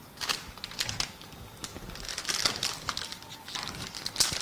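Scattered light clicks, taps and rustles of kitchen utensils and containers being handled.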